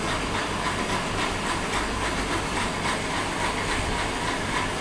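Steady faint hiss with the light scratching of a felt-tip marker writing on a board.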